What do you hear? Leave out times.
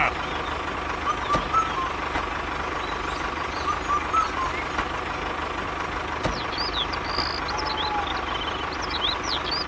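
Steady engine running noise, like a tractor idling.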